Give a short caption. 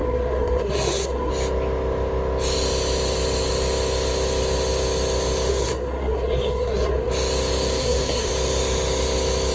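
Gravity-feed HVLP paint spray gun on a compressed-air hose spraying paint onto steel wheels: a hiss of air and paint that starts and stops again and again as the trigger is pulled and released for each pass, over a steady hum.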